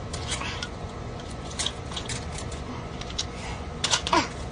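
Plastic wrapper crackling and clicking as the seal strip is peeled off a 5 Surprise Mini Brands capsule ball, in scattered small bursts. A short falling squeal about four seconds in is the loudest moment.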